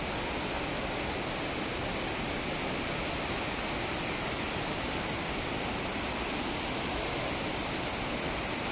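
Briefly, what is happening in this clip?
Steady, even rush of a rocky mountain river and waterfall.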